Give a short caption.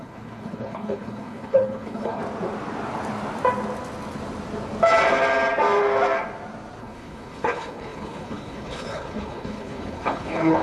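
Free improvisation on violin, cello and guitars: scattered plucked and scraped notes over held tones.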